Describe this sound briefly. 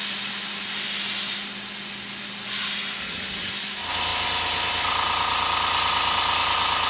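Gravity-feed airbrush spraying paint.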